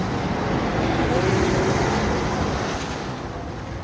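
Road traffic passing close by: a vehicle drives past, swelling to its loudest about one and a half seconds in and then fading away.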